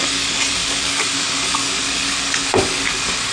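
Carbonated soda fizzing steadily in a plastic mug as it is poured from a can, the hiss thinning out near the end. Two light knocks in the second half.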